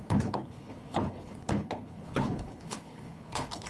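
Steel pry bar and screwdriver knocking against a heavy cedar bar top as it is pried loose, a stuck screw still holding it: a run of sharp, uneven knocks, about two a second.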